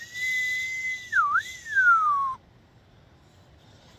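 A person whistling one long clear note, about two and a half seconds long. It rises and holds high, dips sharply once and comes back up, then glides steadily down before stopping.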